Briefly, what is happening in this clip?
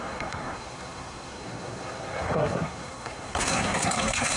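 Mountain bike passing over dirt trail and wooden ramps.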